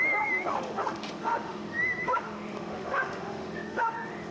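A dog barking repeatedly, about six barks spaced less than a second apart.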